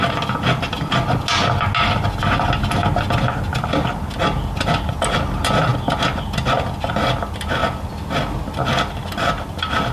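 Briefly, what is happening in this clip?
A steel bolt being turned in by hand into the flange of a Ferguson TED20 engine's sump.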